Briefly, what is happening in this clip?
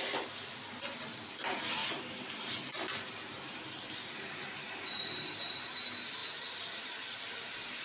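Slotted metal spatula stirring potatoes and tomatoes in an aluminium pot over the sizzle of frying oil, with sharp knocks and scrapes of the spatula against the pot.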